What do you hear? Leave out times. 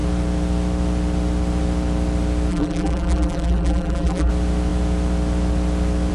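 Steady electrical mains hum with a layer of hiss, unchanging throughout, with no sound of the game heard under it.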